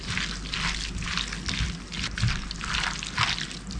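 A gloved hand tossing and squeezing julienned onion and peppers in an oily dressing in a glass bowl: irregular wet squishing and rustling, several strokes a second.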